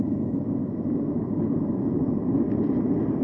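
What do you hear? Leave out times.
Moving e-bike ride noise: a steady rumble of wind and tyres on the road with a faint low hum.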